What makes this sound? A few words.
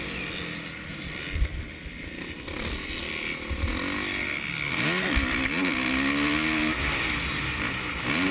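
dirt bike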